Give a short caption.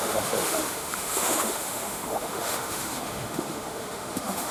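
Sea waves washing and lapping at a rocky shore.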